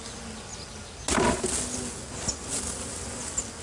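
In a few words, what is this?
hive frame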